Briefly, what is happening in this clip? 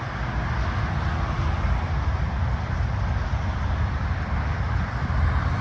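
Wind buffeting the microphone over a steady low rumble of distant road traffic.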